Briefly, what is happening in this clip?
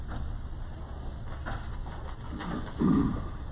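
Steady low room hum while papers are handled close to the desk microphones.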